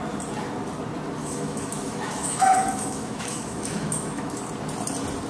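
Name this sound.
dog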